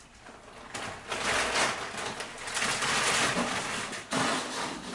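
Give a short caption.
Rustling of a plastic bag and tree branches, with light knocks and clicks, as Christmas ornaments are taken off an artificial tree and packed away.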